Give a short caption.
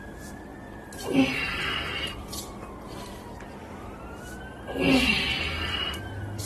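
A siren wailing slowly.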